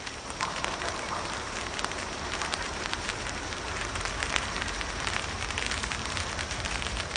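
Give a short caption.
Rain pattering, a dense crackle of drops close by, over a steady low rumble.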